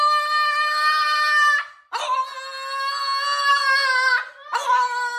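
French bulldog howling: three long, high-pitched, fairly steady howls of about two seconds each, with short breaks between.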